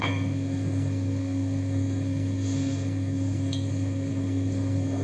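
A steady low hum with a faint steady tone above it. A single sharp click comes just after the start, and soft handling noises come near the end.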